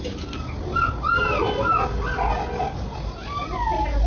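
A dog whimpering: several short, high whines that rise and fall in pitch. The loudest come about a second and two seconds in, and a falling whine comes near the end.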